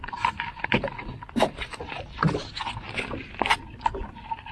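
Water lapping and slapping against the hull of a small wooden fishing boat, with irregular short knocks and splashes.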